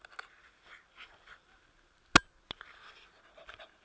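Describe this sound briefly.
Handling noise on an action camera's microphone: rustling and scraping, with several sharp knocks.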